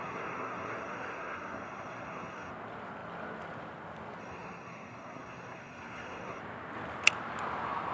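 Steady outdoor background hiss with no clear source, and one sharp click near the end.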